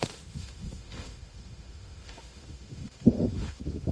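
Komodo dragon shaking and tearing at a goat carcass in dry grass: scuffing and rustling, a sharp knock just after the start and a louder thud a little after three seconds.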